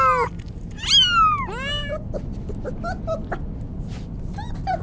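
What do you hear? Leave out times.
Kittens meowing, one high rising-and-falling mew after another.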